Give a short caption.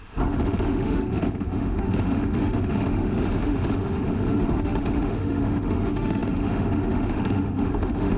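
Tamiya Aeromax RC semi and its lowboy trailer rolling over rough pavement, heard from a camera on the trailer: a loud, steady rumble and rattle with a constant low hum.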